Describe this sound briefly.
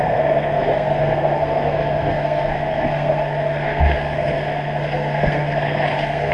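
Front-crawl swimmers churning the water, heard through an underwater camera in a pool: a muffled, steady rush of splashing and bubbles over a low hum.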